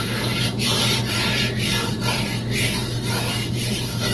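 Spoon or whisk scraping back and forth across the bottom of a cast iron pot, stirring a dark roux in regular strokes about three a second.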